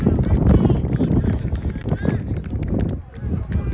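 Wind buffeting the microphone in a steady low rumble, with distant shouting voices of footballers and a run of sharp clicks and knocks through it.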